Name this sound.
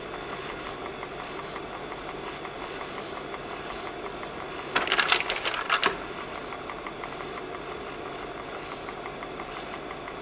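slide projector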